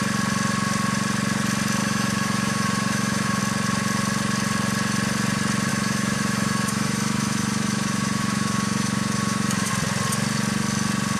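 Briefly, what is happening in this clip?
Airless line striper's gasoline engine running steadily at constant speed, driving the paint pump while water is flushed through the hose and out of the spray gun.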